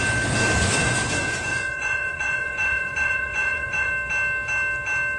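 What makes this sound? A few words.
freight train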